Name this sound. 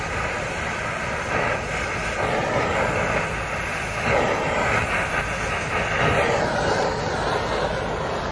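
brazing torch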